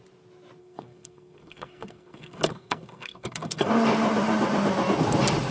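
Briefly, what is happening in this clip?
VW T4 van engine being started.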